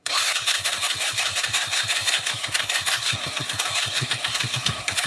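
Trailmaster 150 XRX's single-cylinder engine being cranked on its electric starter, a fast steady chugging that starts less than half a second in and stops about six seconds later. It is the first start attempt on a newly fitted replacement carburetor: the engine wants to run but does not stay running.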